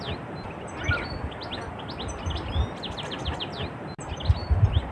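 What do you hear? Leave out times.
Small birds chirping: quick runs of short, high, falling notes.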